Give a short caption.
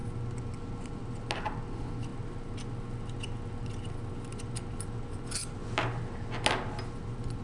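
Scattered small metallic clicks and taps: screws being spun out of a metal probe-nest base and small metal parts set down on a wooden table.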